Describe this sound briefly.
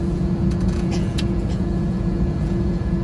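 Steady cabin drone of an Airbus A320 heard from a passenger seat, with a constant hum running under it.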